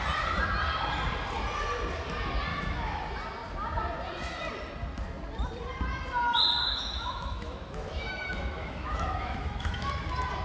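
Children's voices calling and shouting during a dodgeball game in a sports hall, with a ball bouncing and smacking on the floor. A short, high whistle blast, the loudest sound, comes about halfway through.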